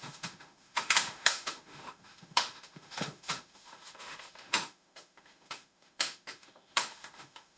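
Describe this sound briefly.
Irregular plastic clicks, snaps and taps as a Toshiba Satellite Pro A300 laptop's plastic case is pried apart and handled with a plastic pry tool.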